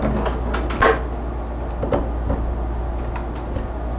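A router's power cord being handled and plugged in: light rustling and small clicks, with one sharp click about a second in and a smaller one a second later. The router motor does not run.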